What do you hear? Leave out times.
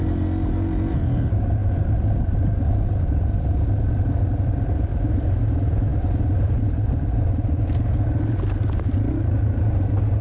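Yamaha TT-R 230 trail bike's single-cylinder four-stroke engine running steadily at low trail speed, heard close up from the rider's helmet.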